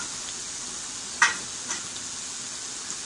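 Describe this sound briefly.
Battered cauliflower florets deep-frying in hot oil with a steady sizzle. A metal slotted spoon clinks a few times against the aluminium pan while stirring and lifting them.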